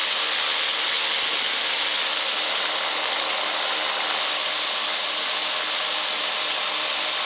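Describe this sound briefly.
Steady rushing hiss of airflow over an onboard camera on a flexwing microlight trike in flight, with a faint drone of its engine underneath.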